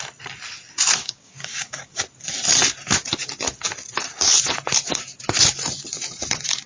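Trauma shears cutting into a sheet of paper: irregular crisp snips and paper rustling and tearing, with a few louder cutting strokes spread through.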